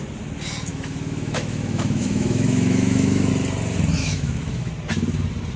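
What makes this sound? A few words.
motorcycle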